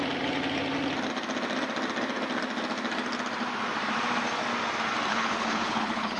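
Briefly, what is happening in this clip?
Modified pulling truck's engine running hard under load as it drags the weight sled.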